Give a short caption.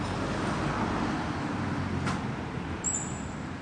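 Road traffic: cars driving past close by, engine hum and tyre noise swelling and fading.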